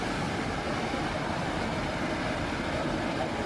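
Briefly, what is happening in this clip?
Large passenger river launch passing close by: its diesel engines running steadily under the rush of water along the hull.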